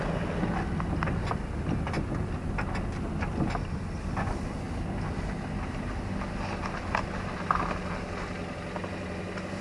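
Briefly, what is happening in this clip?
Car engine running steadily with road noise, heard from inside the car.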